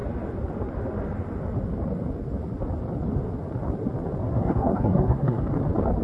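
Fighter jet's engines heard from the ground as it banks overhead: a loud, low, rough rumble that swells about five seconds in.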